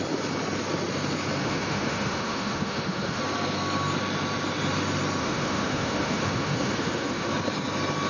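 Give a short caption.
Wood-Mizer LT70 electric band sawmill cutting a board from a log, the band blade running steadily through the wood. Underneath is the steady hum of the diesel generator that powers the mill.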